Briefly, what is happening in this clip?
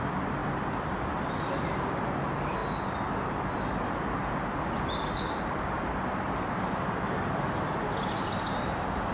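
Steady low drone of a distant Class 66 diesel locomotive's two-stroke V12 engine as it approaches, with birds chirping at intervals throughout.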